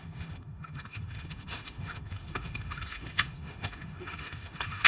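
Knife cutting the leafy crown off a whole pineapple on a cutting board: scattered small crackles and clicks as the blade goes through the tough fibrous top and taps the board, with a sharper knock about five seconds in, over a low steady hum.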